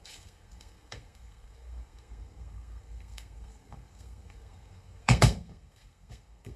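Metal spoon turning cooked rice in a nonstick frying pan, with soft scrapes and light clicks. A little before five and a half seconds in come two loud, sharp knocks close together.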